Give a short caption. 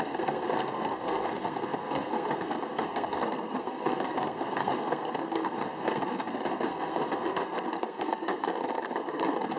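Starmine fireworks barrage.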